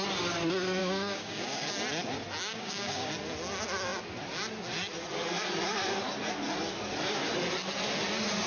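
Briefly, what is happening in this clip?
Motocross dirt bike engines revving, the pitch rising and falling quickly as the throttle is worked, loud and continuous.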